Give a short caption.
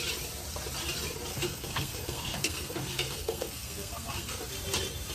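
Steel ladle scraping and clanking against a large iron wok as egg fried rice is stir-fried over high heat, irregular sharp clinks over a steady sizzle.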